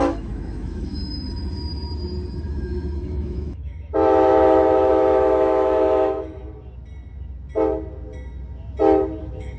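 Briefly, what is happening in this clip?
Train air horn sounding a series of blasts.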